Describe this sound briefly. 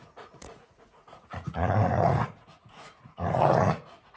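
An Alaskan Malamute and a golden retriever puppy tugging a plush duck toy between them.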